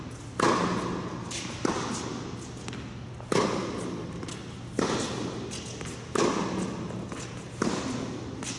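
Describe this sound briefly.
Tennis ball rally of cross-court backhands.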